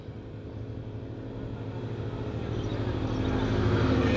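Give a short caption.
A motor vehicle's engine approaching and passing on the road.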